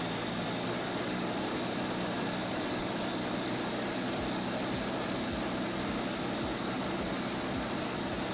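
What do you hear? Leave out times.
Electric food chopper running at full speed, its motor whining steadily as the blade grinds shallots, garlic, candlenuts and tomato into a wet spice paste.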